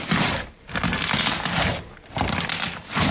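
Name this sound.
slime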